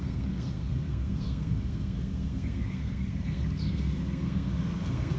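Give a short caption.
Outdoor ambience.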